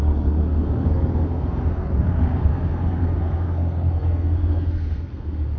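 Car climbing a steep hill road: a steady low engine drone under load with tyre and road noise on the wet surface, easing a little about four and a half seconds in.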